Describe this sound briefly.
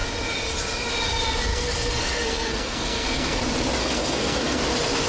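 Double-stack intermodal well cars of a freight train rolling past: a steady rumble of steel wheels on rail, with a thin, steady wheel squeal over it.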